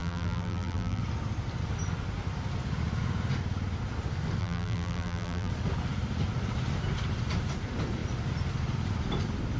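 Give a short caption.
Bajaj Pulsar NS200 motorcycle on the move: a steady low engine and wind rumble.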